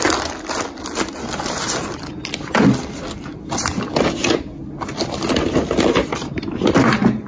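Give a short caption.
Crinkling of a plastic bag and rustling of paper as the manuals are handled and the pages unfolded: irregular handling noise with a few louder rustles.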